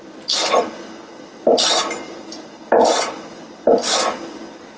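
Chef's knife slicing through stacked fresh sage leaves onto a wooden cutting board, cutting thin chiffonade strips. Five even strokes about a second apart, each a sharp tap followed by a short fading scrape.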